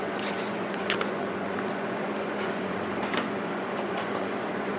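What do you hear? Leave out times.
Steady background hum under a handful of light, sharp clicks and clinks of a small spoon against a plastic tub of fish roe.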